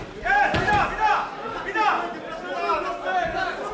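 Men's voices talking and calling out in a large hall, with a couple of sharp knocks near the start and about a second in.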